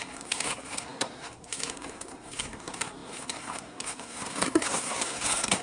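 Cardboard toy packaging being handled: a run of rustles, scrapes and small clicks as the box flaps and insert tray are moved and the wire ties are worked, busier and louder in the last couple of seconds.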